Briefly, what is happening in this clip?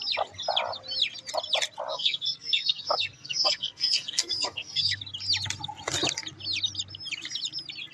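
Aseel chicks peeping.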